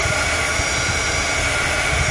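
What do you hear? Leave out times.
Craft heat tool (embossing heat gun) blowing steadily with a fan whine while it dries ink on a paper journal page.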